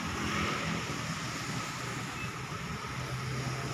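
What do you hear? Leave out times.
Road traffic on a wet road: tyres hissing and engines of motorcycles, cars and buses running past.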